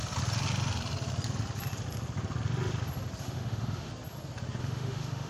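A motor engine running steadily, a low, even hum.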